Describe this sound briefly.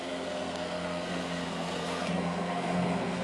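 1973 Evinrude 4 hp Yachtwin twin-cylinder two-stroke outboard running in a test barrel, its propeller churning the water. It runs steadily and grows gradually louder.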